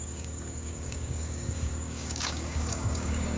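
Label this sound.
water splash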